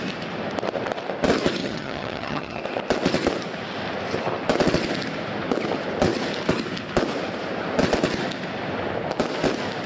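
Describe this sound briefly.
Consumer fireworks going off: a dense, continuous run of bangs and crackling, with many louder reports standing out.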